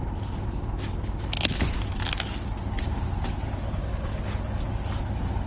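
Dry corn husks and leaves crunching and crackling in scattered sharp bits, thickest about one and a half seconds in, over a steady low rumble.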